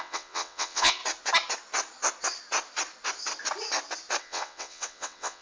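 Porcupine making a rapid, steady series of sharp clicks, about seven a second, with a few louder clicks near the start.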